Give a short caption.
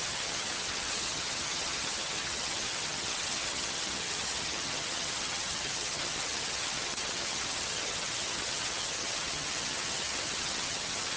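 Loud, steady static hiss, strongest in the treble, unchanging and with nothing else in it: noise in place of the soundtrack where the recording has broken up into a grey, glitched picture.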